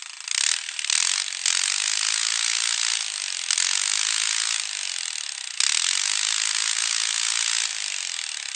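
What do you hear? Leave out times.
Predator 212 single-cylinder four-stroke engine, degoverned, with a high-compression head and 18 lb valve springs, running hard.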